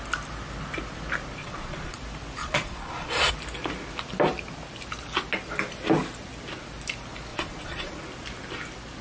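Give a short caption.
Mealtime eating sounds: quiet chewing of braised tofu and rice.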